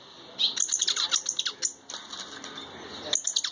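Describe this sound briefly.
Caged songbirds chirping in quick runs of sharp, high notes, each note falling in pitch.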